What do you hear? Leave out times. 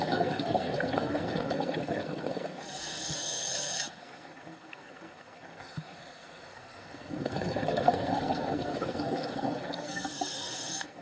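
Scuba diver breathing underwater through a regulator.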